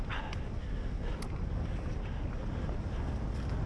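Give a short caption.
Wind buffeting the action camera's microphone during a fast mountain-bike descent, with scattered clicks and rattles of the bike jolting over the rough trail.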